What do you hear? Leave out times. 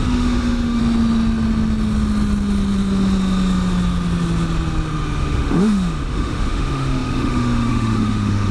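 Sport motorcycle engine, heard from the rider's seat with wind rushing past, pulling up through the gears: its note climbs and drops suddenly at each upshift early on. Later it winds down as the bike slows, gives a quick sharp blip.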